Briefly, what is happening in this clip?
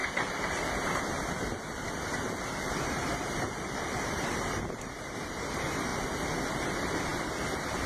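Cyclone wind and heavy rain.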